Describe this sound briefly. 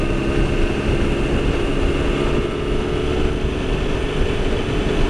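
Motorcycle engine running at a steady cruise, heard from a bike-mounted camera with wind rumble on the microphone.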